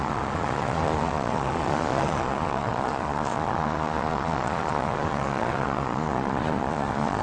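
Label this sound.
traffic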